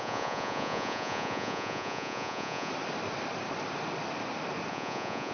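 A large motor vehicle passing close by in a narrow road tunnel: a steady rumble of engine and tyres on the wet road, echoing off the tunnel walls.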